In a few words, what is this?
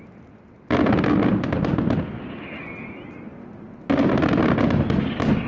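fireworks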